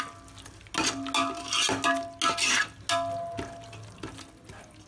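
Steel spoon stirring and scraping a frying onion-tomato masala in a metal pot, knocking against the pot's side so it rings, with the masala sizzling underneath. There are several sharp knocks in the first three seconds, then quieter stirring.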